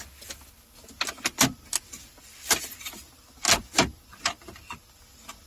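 Plastic clicks and knocks from a roller blind trim piece being pushed and worked into a car's center console cup holder opening: several separate sharp clicks, the loudest about one and a half seconds in.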